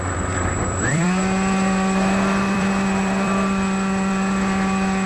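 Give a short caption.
RC plane's Hawking 2826 2200 Kv brushless outrunner motor spinning a 6x4 APC pusher propeller, heard from on board.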